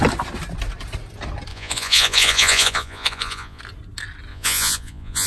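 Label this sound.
aerosol spray can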